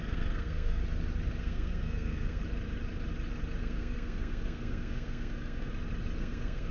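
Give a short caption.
Car engine idling steadily, heard from inside the car.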